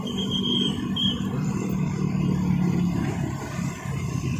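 Road traffic: motor scooters and a car driving past with engines running steadily. A short high-pitched tone sounds twice in the first second and a half.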